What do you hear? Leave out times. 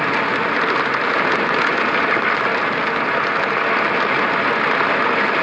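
Car driving on a wet road in rain: a steady hiss of tyres and rain with the engine running underneath.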